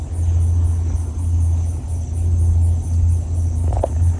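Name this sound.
insect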